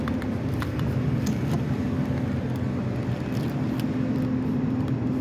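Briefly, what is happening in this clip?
Steady low hum of vehicle traffic holding one constant pitch, with a few light clicks scattered over it.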